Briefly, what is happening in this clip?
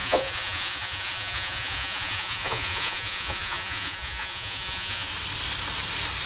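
Marinated sliced pork heart sizzling steadily in hot oil in a nonstick frying pan as it is stir-fried, with a few light scrapes of a wooden spatula against the pan.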